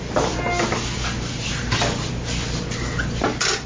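Metal tools and parts clattering and knocking as they are handled at a workbench, with a quick run of louder knocks near the end, over a steady low hum.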